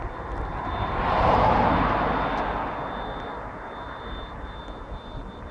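A vehicle passing on the road: tyre and road noise swelling up, peaking about a second in, then fading away.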